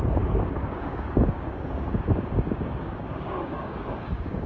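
Jet airliner on approach, its engines a continuous low rumble, with wind buffeting the microphone in uneven gusts and thumps.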